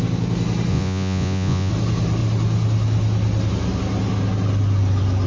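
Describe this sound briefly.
1985 Camaro V8 idling steadily through its new exhaust.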